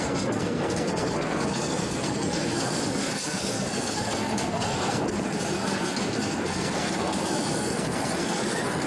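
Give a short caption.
Freight train of covered hopper cars rolling slowly past, with a steady rumble and clatter of steel wheels on the rails.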